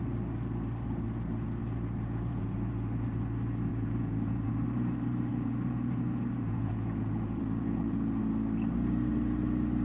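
Bobcat 418 mini excavator's small diesel engine running steadily as the machine travels on its rubber tracks over gravel.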